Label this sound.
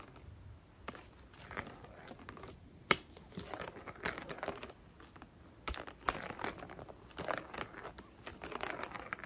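cat toy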